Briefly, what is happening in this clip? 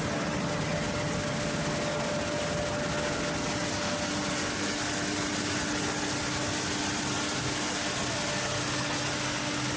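Straw pellet production line machinery running steadily: an even, loud machine hum with a constant tone through it.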